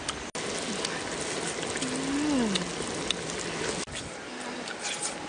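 Pot of octopus simmering over a wood fire, a steady bubbling hiss, with a person's short hummed "mmm" falling in pitch partway through.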